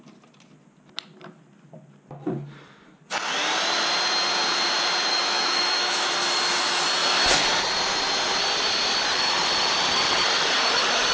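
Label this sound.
drill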